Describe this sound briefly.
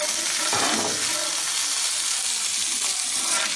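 A half-pound beef burger patty and potatoes sizzling steadily on a hot flat-top griddle.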